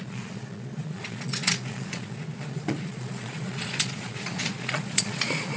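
Scattered light clicks and clacks of chunky alphabet puzzle pieces being picked up and knocked together, over a steady low hum.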